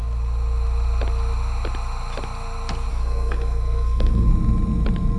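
Suspense film score: a deep, steady droning rumble with faint held tones and a regular ticking about every half second, a rougher low swell rising near the end.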